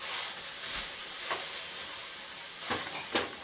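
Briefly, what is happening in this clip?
Seasoned ground meat sizzling in a pot while a spoon stirs it, with frequent short scrapes and knocks of the spoon against the pot.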